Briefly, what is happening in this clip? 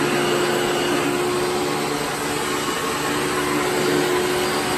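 Hoover U5117-900 upright vacuum cleaner, with an Elite-style motor and brush roll, running steadily as it is pushed over the floor, with a little rubbing that comes from its brush plate being in poor shape.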